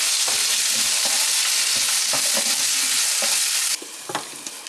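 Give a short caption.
Diced potatoes sizzling in a nonstick frying pan while a metal spoon stirs them, with light knocks of the spoon against the pan.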